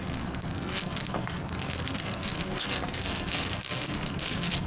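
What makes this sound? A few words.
plastic bag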